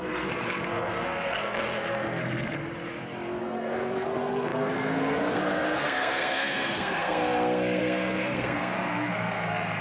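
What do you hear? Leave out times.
ARCA stock car's V8 engine running hard at speed around the track, its pitch rising and falling repeatedly as it accelerates and lifts.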